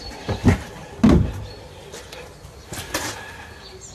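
A few short knocks and bumps, the loudest a little over a second in, with fainter ones about three seconds in, over a quiet background.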